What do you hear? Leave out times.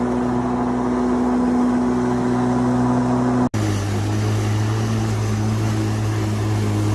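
Swift 40V brushless cordless lawn mower running with a steady electric hum while cutting grass.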